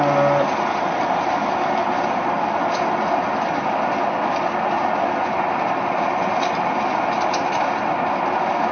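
Electric pottery wheel running at a steady speed, an even motor hum and whir, with a few faint ticks from hands working wet clay on the spinning head.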